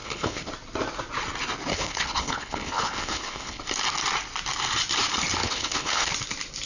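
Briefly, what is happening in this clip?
Crinkling and rustling of foil trading-card pack wrappers being handled.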